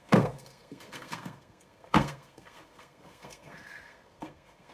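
Two loud knocks about two seconds apart, with lighter knocks and scrapes between: hammer blows on the wooden shuttering of a concrete wall.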